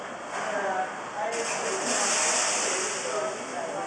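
Indistinct conversation of people in the room. A steady high hiss joins it from about one and a half seconds in and lasts nearly two seconds.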